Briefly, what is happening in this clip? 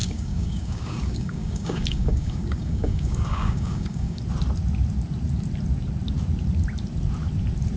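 Water lapping and gurgling against the hull of a small skiff, a steady low rumble, with a few faint taps and clicks scattered through it.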